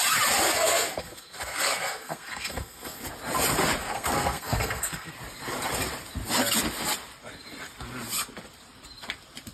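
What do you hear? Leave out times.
A climber's shoes and hands scuffing and rubbing on the rock of an overhanging boulder as he moves between holds.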